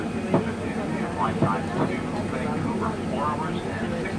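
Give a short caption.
Indistinct voices over the steady hum of an airliner cabin.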